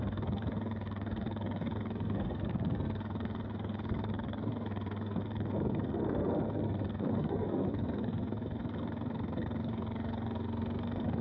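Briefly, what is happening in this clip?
Stels 800D quad bike engine running steadily under way, under a thick rush of wind and terrain noise.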